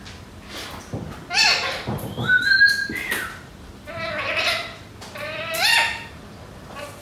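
Lutino Indian ringneck parakeet vocalising: about four short, rasping calls that glide up in pitch, with a brief held whistle about two and a half seconds in.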